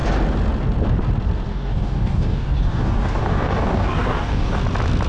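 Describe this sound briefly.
Wind buffeting the microphone as a low rumble, with scattered faint knocks.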